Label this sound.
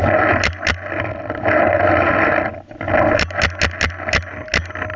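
paintball gun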